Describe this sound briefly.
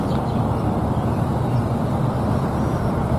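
Outdoor garden ambience: a steady low background hum.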